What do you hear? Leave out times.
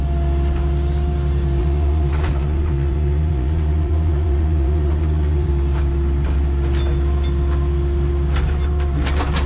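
Excavator's diesel engine running steadily, a low drone with a steady whine over it.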